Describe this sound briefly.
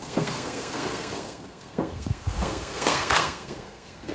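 Broom sweeping and scraping across a dirt floor in irregular swishes.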